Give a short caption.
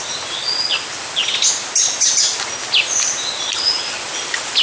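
A person eating roasted duck by hand: many short smacking clicks of chewing throughout, with a few louder tearing bursts. Birds chirp in the background.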